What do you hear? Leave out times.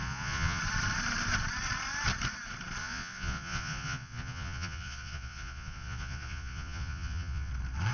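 Radio-controlled car's engine heard from on board, revving up and down as the car drives over rough grass, with knocks from the bumps.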